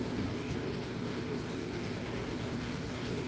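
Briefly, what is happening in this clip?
Tour boat's engine running steadily at an even speed: a loud, unchanging drone with a fast, regular beat.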